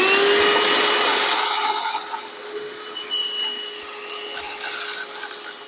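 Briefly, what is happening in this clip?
Hercules 20V cordless half-gallon wet/dry vacuum switched on with a click.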